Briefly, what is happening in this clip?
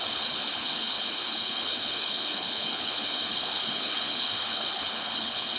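TIG welding arc on carbon steel boiler pipe: a steady, even hiss, strongest in the high pitches, with faint high whines running through it.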